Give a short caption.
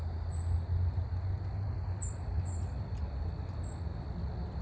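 Outdoor ambience.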